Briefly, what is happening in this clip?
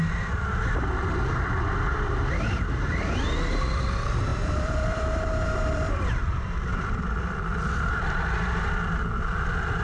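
Vaterra Twin Hammers RC buggy with a brushless motor driving on paddle tyres through sand, heard from on board.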